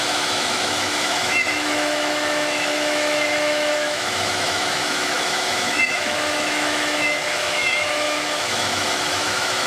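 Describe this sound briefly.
CIMTECH 1325 wood CNC router cutting a board: a steady rush of spindle and cutting noise.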